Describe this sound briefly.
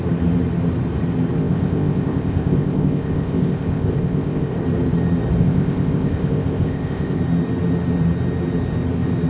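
ATR 72's twin turboprop engines and propellers running at taxi power, heard from inside the cabin: a steady, loud drone made of several low hums with a thin high tone above.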